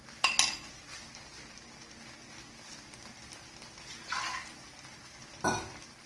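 A bowl and utensils clink and knock against a cooking pot as thick ground masala paste is tipped in, with a pair of sharp knocks about half a second in and another near the end. Underneath is a faint steady hiss of vegetables cooking in oil in the pot.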